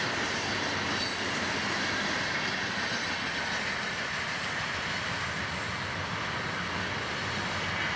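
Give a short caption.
Freight train of loaded open-top hopper cars rolling past at a steady speed, with a continuous noise of steel wheels on the rails.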